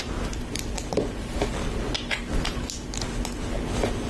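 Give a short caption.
LEGO plastic bricks being handled and pressed together: irregular small clicks and taps as pieces are fitted and snapped into place.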